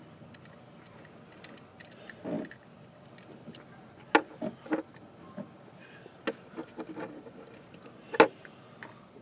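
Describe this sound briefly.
Scattered sharp clicks and taps of small metal parts and a hand tool on the accelerator pedal assembly as it is reassembled, with a few louder knocks.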